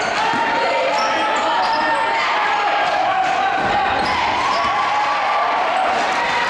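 Live basketball game sound in a gymnasium: a basketball dribbled on the hardwood court under a steady mix of players' and spectators' voices, with a brief high squeak or whistle near the end.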